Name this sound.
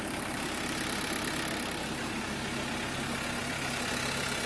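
engine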